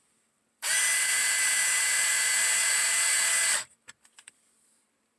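Cordless power screwdriver running for about three seconds, starting a little over half a second in and stopping abruptly, as it drives a screw into the dash trim panel.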